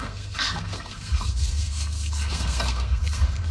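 Water dripping and splashing in a steel basin as freshwater mussels are washed, over a steady low rumble.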